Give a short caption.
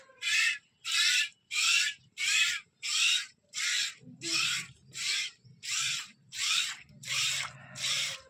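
A goat being milked by hand.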